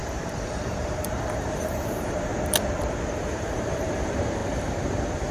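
Steady rush of flowing creek water mixed with traffic hum from the highway bridge overhead, with a single sharp click about two and a half seconds in.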